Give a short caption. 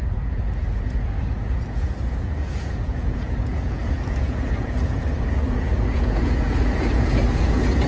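Freight train led by two ALCO diesel locomotives rolling past.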